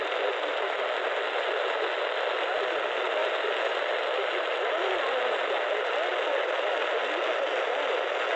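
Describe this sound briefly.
Steady AM radio static hissing from the speaker of a Midland weather radio tuned to AM 1020, with no clear broadcast coming through.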